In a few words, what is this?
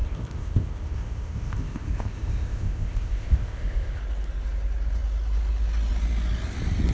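car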